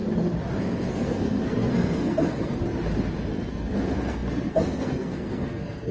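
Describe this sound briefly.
Subway train rolling slowly through yard switches: a steady rumble of wheels on rail, clacking over the joints and frogs, with brief wheel squeals.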